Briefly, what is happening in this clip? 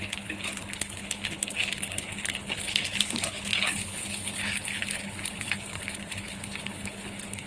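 Semolina pancake frying in oil on a nonstick pan: a steady sizzle with frequent small crackles, over a steady low hum.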